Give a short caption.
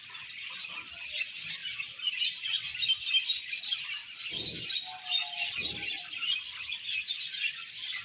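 A flock of budgerigars chattering and warbling continuously in a busy, many-voiced chorus of high chirps, with a few short lower notes now and then.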